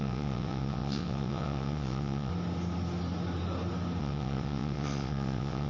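Commercial wok stove burning at high flame: a steady roar with a low hum under it, and two brief clicks, about half a second in and again near the end.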